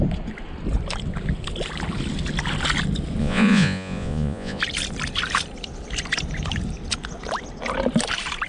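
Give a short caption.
Shore water sloshing and lapping as a steady low wash, with scattered sharp clicks and knocks.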